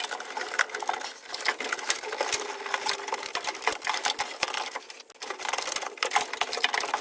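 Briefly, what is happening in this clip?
Hands handling parts inside a gas furnace's burner compartment: dense rustling and rapid small clicks.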